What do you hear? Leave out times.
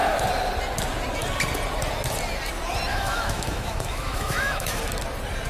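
Air volleyball rally on an indoor court.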